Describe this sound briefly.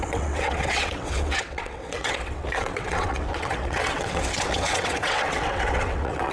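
Thin plastic transparency sheet rustling and crinkling as it is slid into the slots of a 3D-printed plastic face-shield frame. Plastic scrapes and clicks against plastic as the frame is flexed.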